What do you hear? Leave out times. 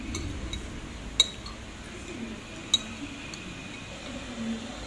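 A metal spoon and chopsticks clinking against a ceramic plate while noodles are scooped up.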